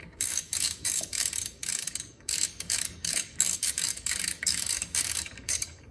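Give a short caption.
Socket ratchet wrench clicking in quick runs of sharp ticks as it is worked back and forth to loosen the nut on the gear shaft of an Align AL-200S power feed.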